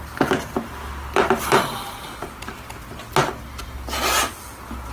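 Hard plastic chainsaw clutch cover, with its steel brake band fitted, being handled: four sharp knocks and clicks, then a short scraping rub a little past four seconds in.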